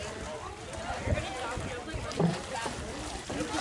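Outdoor voices of people chatting and calling, with a splash about two and a half seconds in as a jumper hits the water below the wharf.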